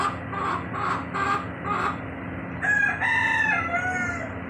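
Chickens clucking in a quick run of short calls, then a rooster crowing once about two and a half seconds in, the loudest sound.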